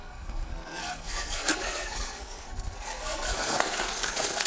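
The small brushed electric motor and gearbox of a 1/14-scale JY66 RC Jeep crawler whir as it climbs over rock, with the tyres scrabbling on stone and gravel. The scratchy noise builds from about half a second in and is loudest near the end.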